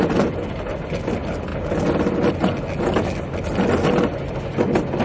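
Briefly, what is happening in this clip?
Streamliner motorcycle coasting down after its engine is cut.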